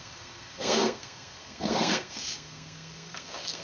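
Pencil drawing a straight line on paper along a ruler: two short strokes about one and two seconds in, then fainter rubbing of the ruler and hand on the paper near the end.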